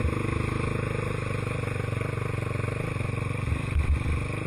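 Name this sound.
ATV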